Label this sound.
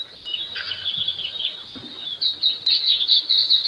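insects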